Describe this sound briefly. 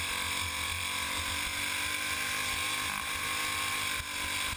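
Go-kart engine running hard, heard from onboard the kart, its pitch rising and falling gently as the driver lifts off and gets back on the throttle through the corners.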